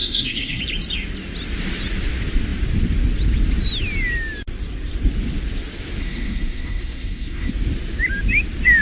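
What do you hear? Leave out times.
Birds singing.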